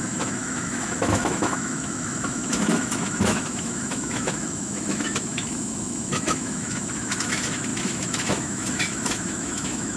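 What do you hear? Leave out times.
Single-burner propane camp stove on a 1 lb cylinder running steadily under a frying pan of stew, with scattered sharp pops and ticks from the food heating in the pan. A steady high-pitched insect drone sounds throughout.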